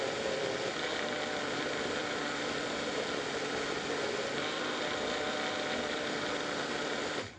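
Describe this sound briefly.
Countertop blender running, puréeing a chili sauce mix of peppers, garlic and oil.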